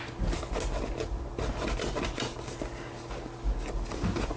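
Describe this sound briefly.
Scattered light knocks, taps and rustles of things being handled, among them a cardboard phone box stood on a table, over a faint steady hum.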